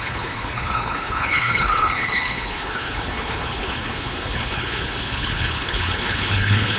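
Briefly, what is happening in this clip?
JR Musashino Line electric commuter train pulling out of the station: a low running rumble.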